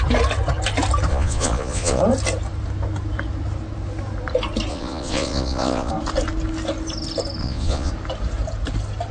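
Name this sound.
pouring water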